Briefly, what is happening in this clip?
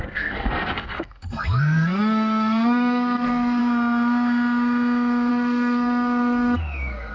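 Electric motor and propeller of a Bixler RC foam plane, heard from on board.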